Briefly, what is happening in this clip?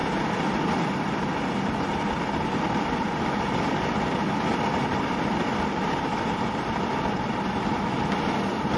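Suzuki SV650N's V-twin engine running at steady road speed, under a steady rush of wind and road noise.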